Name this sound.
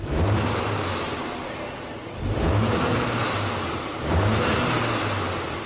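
car engine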